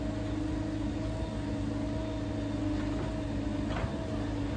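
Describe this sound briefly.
JCB 214 backhoe loader's diesel engine running at a steady speed with an even hum, with a few short knocks and rattles from the machine.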